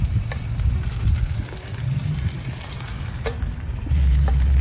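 Chicken pieces sizzling in hot oil in a cast iron skillet, a steady hiss with a few light clicks. About four seconds in, a steady low rumble joins it.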